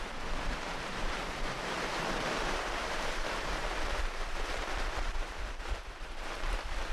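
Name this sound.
rain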